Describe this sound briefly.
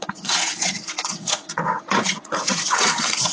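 Hands handling a tinplate CD carry case close to the microphone: a busy run of metallic clicks, clinks and rattles with rustling.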